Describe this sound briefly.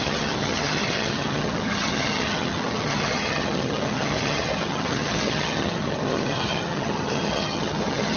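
Freight train of double-stacked container and well cars passing close at speed.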